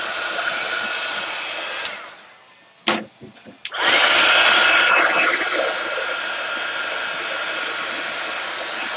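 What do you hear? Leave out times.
Heat gun blowing hot air steadily to dry gesso and paint on the bottle, with a faint motor whine.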